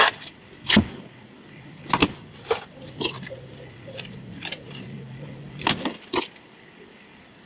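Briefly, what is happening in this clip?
A pair of scissors being worked.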